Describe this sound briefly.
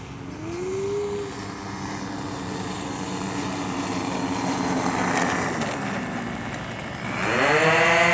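Small model-airplane engine running in flight.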